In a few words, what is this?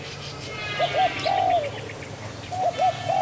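dove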